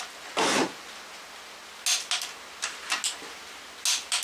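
Click-type torque wrench tightening the engine's oil pan bolts: two sharp clicks about two seconds apart as bolts reach torque, each followed by a few quieter ratchet clicks, with a short rustle before the first.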